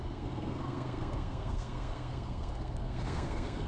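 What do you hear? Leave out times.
Kawasaki KLR 250 single-cylinder four-stroke dirt bike engine running under way on a trail, heard close up from on the bike.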